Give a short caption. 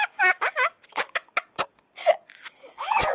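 A young child laughing and giggling in short, high-pitched bursts.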